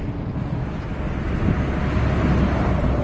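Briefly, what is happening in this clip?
Boeing CH-47 Chinook helicopter running, a steady low rumble mixed with wind noise on the microphone.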